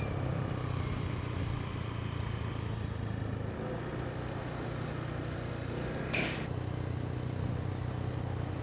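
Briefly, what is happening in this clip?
Small motor scooter engine running steadily while riding, its pitch shifting a few times as the speed changes.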